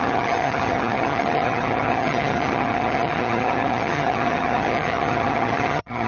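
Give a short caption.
Metal lathe running steadily as it turns down a welded steel shaft, a constant mechanical hum with a couple of held tones.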